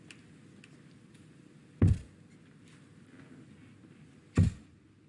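Two steel-tip darts thud into a sisal bristle dartboard, about two and a half seconds apart, each a short sharp knock.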